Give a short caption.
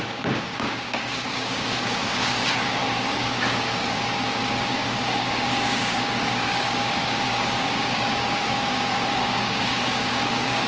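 A quick run of about six sharp wooden knocks as a large wooden sheet is knocked loose and tipped up off a CNC router bed, over a steady machine hum with a constant whine.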